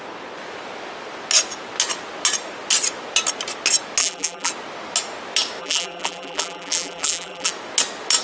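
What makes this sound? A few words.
knocking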